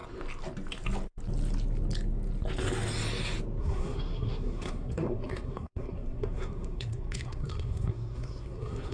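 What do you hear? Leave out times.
Close-miked eating of curry-soaked rice and chicken by hand: wet chewing and lip-smacking with many small mouth clicks, and fingers squishing rice against a steel plate.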